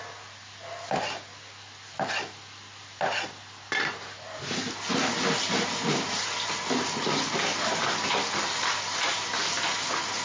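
A steel cleaver cutting a tomato on a wooden chopping board: a few sharp single chops about a second apart, then a busier stretch of quick small clicks and crackles.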